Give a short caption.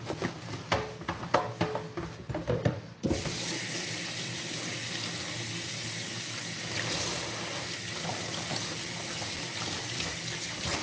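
Handling and knocking of plastic basins in a stainless steel sink.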